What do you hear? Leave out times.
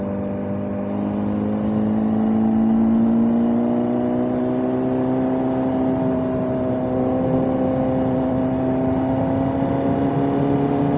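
Motorcycle engine running under way, its pitch climbing slowly.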